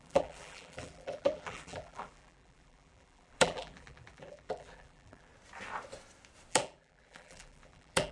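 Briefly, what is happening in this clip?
Metal tools clicking and knocking against the splined end of an ATV CV axle held in a bench vise: pliers working at the shaft, with a handful of sharper knocks spread through.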